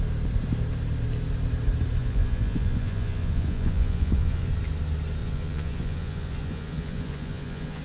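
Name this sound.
car engine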